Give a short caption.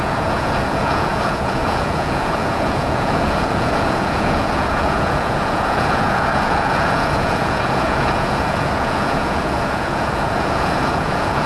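Steady engine and tyre noise of a lorry cruising at road speed, heard from inside the cab, with a low rumble that swells and eases gently a few times.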